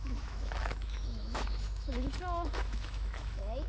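Footsteps on a packed woodland path, with unclear voices of people nearby rising and falling through the middle and near the end, over a steady low rumble on the microphone.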